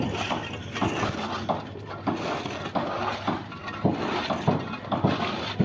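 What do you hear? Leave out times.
Hand scrapers chipping barnacles and shells off a ship's hull.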